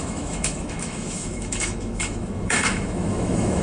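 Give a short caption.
Light clicks and taps from handling a small wire-mesh cube and a lattice basket.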